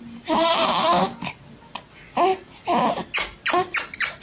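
Young baby cooing and babbling: one drawn-out, wavering coo, then two shorter coos, followed by a quick run of sharp clicks near the end.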